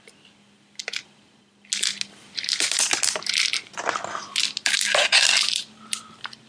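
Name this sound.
bottle handling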